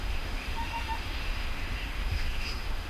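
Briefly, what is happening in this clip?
Birds chirping and calling.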